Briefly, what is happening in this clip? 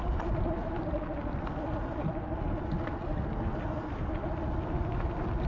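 E-bike rolling over a gravel and dirt trail: steady tyre noise and wind on the handlebar camera, with a wavering hum and scattered small clicks of gravel.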